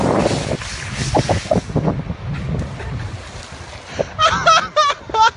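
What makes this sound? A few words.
laughter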